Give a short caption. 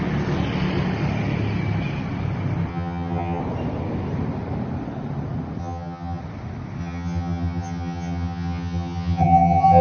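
Steady vehicle engine and traffic noise.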